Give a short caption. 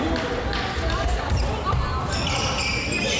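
Badminton play in a large hall: rackets hitting a shuttlecock and shoes thudding on the wooden court floor, as repeated short sharp knocks. Voices from people around the hall run underneath, and the hall gives everything an echo.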